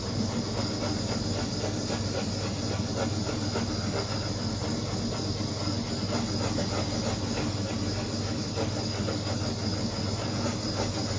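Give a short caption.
Handheld heat tool running steadily with a hiss and a low hum, passed over wet acrylic paint to pop surface air bubbles.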